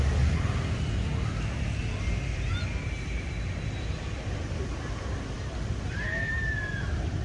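Outdoor ambience: a steady low rumble of distant traffic and wind on the microphone, with a few faint high chirps and one short whistle about five and a half seconds in.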